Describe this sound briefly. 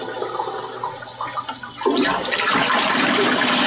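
Toilet flushing.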